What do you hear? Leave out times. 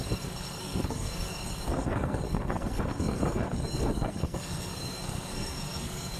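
Jet aircraft engine noise.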